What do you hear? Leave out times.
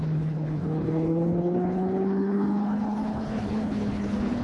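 Sport motorcycle engine heard from the rider's position.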